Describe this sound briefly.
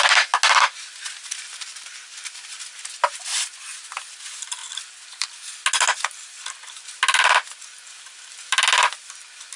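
Rubber mallet tapping on a particleboard cube shelf to seat the pieces and wooden dowels.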